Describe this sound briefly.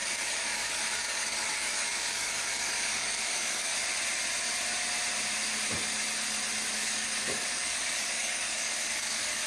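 Band sawmill machinery running with a steady whirring hiss.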